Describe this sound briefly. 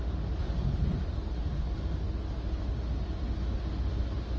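Steady low rumble of a Metrolink commuter train heard from inside a passenger car while it runs along the line.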